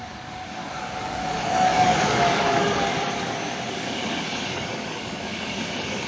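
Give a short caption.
Siemens Vectron electric locomotive hauling a passenger train through a station at speed.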